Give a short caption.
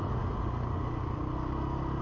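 CFMoto CForce 600 ATV's single-cylinder engine running steadily as the quad is ridden along at moderate speed, its pitch shifting a few times with the throttle.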